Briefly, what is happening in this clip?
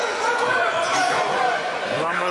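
Basketball dribbled and bouncing on a hardwood gym floor during live play, amid steady, echoing chatter and shouts from players and spectators in the gymnasium.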